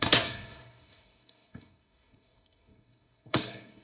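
Plastic bottle being handled: sharp plastic knocks just after the start and a couple of faint clicks. About three and a half seconds in comes a single sharp knock as the upturned bottle, holding concrete drilling dust, is rapped neck-down on the windowsill to empty it.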